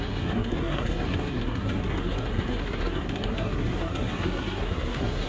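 Many motorcycle engines running together in a slow-moving mass of bikes, a loud, steady engine noise with no revving.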